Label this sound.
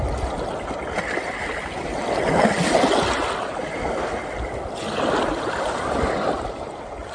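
sea waves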